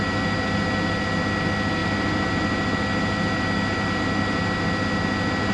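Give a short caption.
Steady engine and rotor noise of a helicopter heard from aboard, a constant drone with a high whine over it.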